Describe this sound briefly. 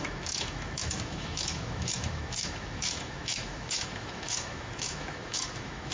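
Ratchet wrench clicking as it is swung back and forth on a throttle body bolt.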